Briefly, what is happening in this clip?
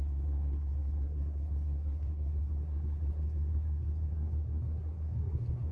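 Volvo B7TL double-decker bus's straight-six diesel engine and drivetrain heard from the upper deck while under way.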